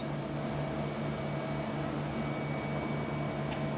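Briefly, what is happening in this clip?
Steady hum of a powered-up Okuma LB 300M CNC lathe.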